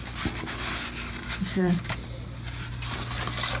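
Paper and tissue paper rustling and crinkling in short, uneven bursts as hands open a gift box.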